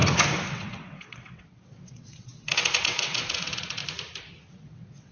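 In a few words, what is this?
door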